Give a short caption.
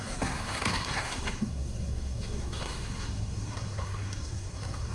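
A car tyre rolling over and crushing objects one after another, over a low rumble of the car. There is a string of single sharp pops and cracks, among them balloons bursting under the wheel.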